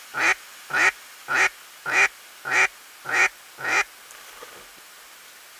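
A duck quacking: a run of about eight loud quacks, evenly spaced a little over half a second apart, stopping about four seconds in.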